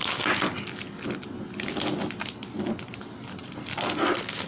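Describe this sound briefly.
Clear plastic wrapping crinkling and rustling in long stretches as a small toy is handled and unwrapped by hand.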